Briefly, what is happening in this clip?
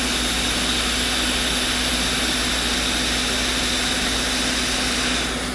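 Hot air rework station blowing on a logic board to heat a capacitor off a donor board: a steady rushing hiss of air with a low hum from the station's fan.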